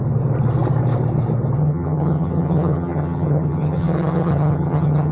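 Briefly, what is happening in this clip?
Steady low hum of a boat engine running, with a few faint crackles and clicks of water over it.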